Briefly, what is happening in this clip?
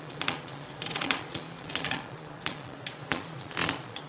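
Cotton thread being wound around the nails of a string-art board and pulled taut: a run of small, irregular ticks and scrapes as the thread catches and slides over the nail heads, over a faint steady low hum.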